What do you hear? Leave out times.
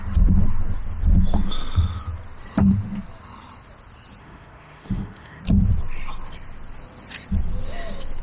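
Hand carving tool paring a green wooden stick in a series of short, irregular cuts, with low thumps from the stick and hands being handled.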